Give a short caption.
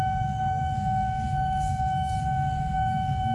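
Railway level-crossing warning alarm sounding one unbroken, steady high tone while the barrier is down, over a low rumble of idling traffic.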